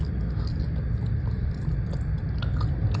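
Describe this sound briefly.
Gummy shark candies being chewed.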